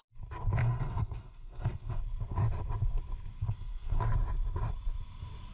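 A loud, steady test-tone beep over colour bars cuts off just after the start. Then an ATV engine runs as a low rumble, with irregular knocks and jolts from riding over a rough dirt track.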